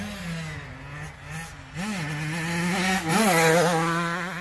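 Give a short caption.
Small KTM youth dirt bike's two-stroke engine running, with three quick revs between steady running.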